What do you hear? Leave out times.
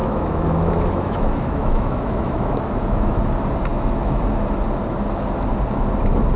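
Steady road noise heard inside a moving car's cabin: the engine running and the tyres rolling on wet asphalt, with a few faint small clicks.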